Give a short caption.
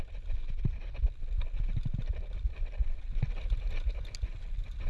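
Mountain bike riding over a grassy dirt trail: a steady low rumble of wind and tyres on the microphone.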